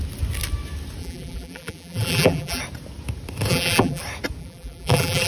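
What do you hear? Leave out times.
Papery red onion skin being peeled off by hand with crackling and scraping.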